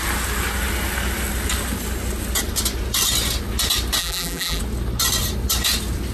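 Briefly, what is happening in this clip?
Beaten eggs sizzling as they go into a hot oiled copper skillet of onion and broccoli.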